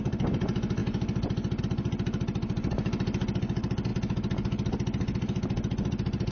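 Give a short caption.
A small boat's engine running steadily at a constant speed, close by.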